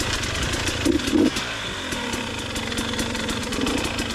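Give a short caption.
Dirt bike engine being ridden on rough trail.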